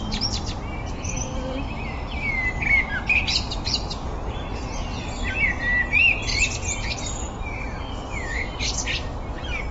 Приокский р-н, Нижний Новгород, Нижегородская обл., Россия - birds nn
Nizhegorodskaya oblast', Russia, 10 June 2016